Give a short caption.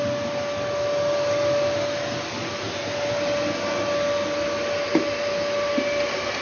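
Vacuum cleaner running steadily with a constant whine over the rush of air.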